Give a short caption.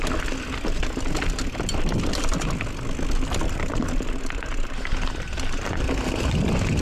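A bicycle in motion: steady rolling noise with frequent clicks, knocks and rattles from the bike.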